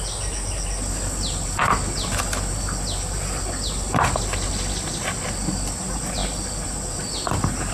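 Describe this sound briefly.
Steady high-pitched insect chorus, with a few sharp knocks.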